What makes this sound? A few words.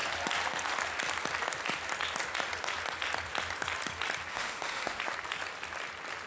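applause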